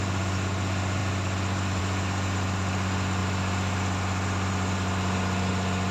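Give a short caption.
A purse-seine fishing boat's engine running steadily while under way, with an even low drone that does not change.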